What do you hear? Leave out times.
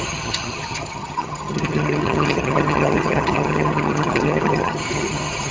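A scuba diver breathing through a regulator underwater.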